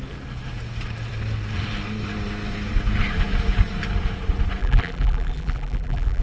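Off-road race vehicle engine running at a steady low speed, with an irregular low rumble that gets louder in the second half.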